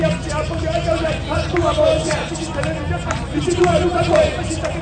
Ketagalan Boulevard, Taipei - Farmers' protests
Farmers' protests, Sony ECM-MS907, Sony Hi-MD MZ-RH1+ Zoom H4n